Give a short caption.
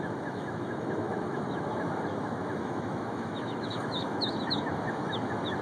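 Mallard ducklings peeping.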